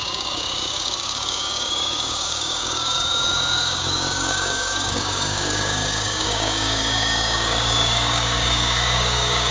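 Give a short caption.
An electric FlyWing FW450 RC helicopter's brushless motor and rotors spooling up on the ground after arming. A whine rises slowly in pitch and grows louder.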